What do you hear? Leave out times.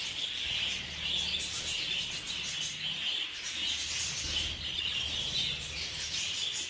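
A flock of budgerigars chattering and chirping continuously in a dense, unbroken warble while they feed from a shared bowl.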